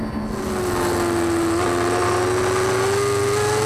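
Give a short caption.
Onboard sound of a Kawasaki ZX-10RR superbike's inline-four at high revs, its pitch climbing steadily under acceleration with a loud rush of wind.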